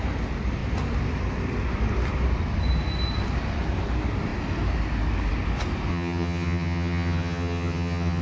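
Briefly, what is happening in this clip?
City street traffic: a steady wash of cars and other motor vehicles going by.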